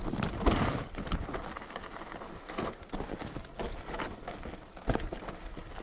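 Focus JAM² electric mountain bike rolling downhill over a rocky trail: a steady rush of noise with irregular knocks and rattles as the wheels hit stones.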